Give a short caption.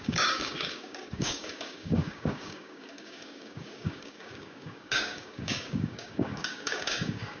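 Scissors cutting through thin plastic water bottles, with irregular crackling snips and crinkles of the plastic and a few light knocks as the bottles are handled.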